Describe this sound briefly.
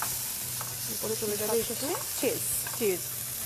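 Food sizzling in a nonstick frying pan while a wooden spatula stirs and scrapes through chopped capsicum and chicken. A steady hiss runs under irregular scraping strokes.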